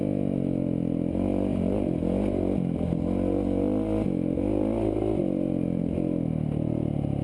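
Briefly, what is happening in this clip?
Dirt bike engine running under load, its revs rising and falling continually as the throttle is worked over rough ground.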